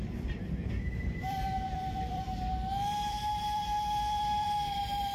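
Steam locomotive's whistle blowing one long steady blast, starting about one and a half seconds in and stepping up slightly in pitch partway through, over a low rumble.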